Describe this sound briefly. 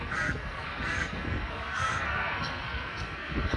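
A crow cawing in short repeated calls.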